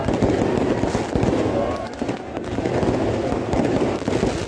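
Aerial fireworks display bursting overhead, a dense, continuous run of bangs and crackles.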